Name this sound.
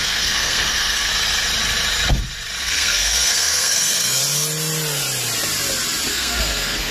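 diesel engine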